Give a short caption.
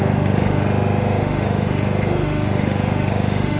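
Petrol engine of a Vigorun VTC55090 remote-control tracked mower running steadily under load as it cuts long grass.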